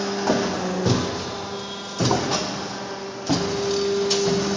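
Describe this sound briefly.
High-speed double-die hydraulic paper-plate press running.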